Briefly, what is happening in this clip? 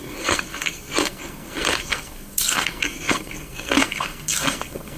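Ice being bitten and chewed close to the microphone: a steady run of sharp, crackling crunches.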